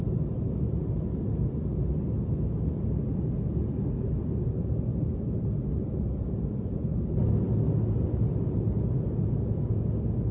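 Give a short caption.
Steady cabin noise of an Embraer E175 airliner in flight, heard from a passenger seat: the even rumble of airflow and its turbofan engines, with a steady low hum underneath.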